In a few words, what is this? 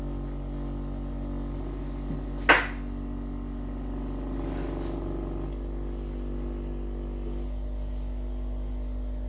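subwoofer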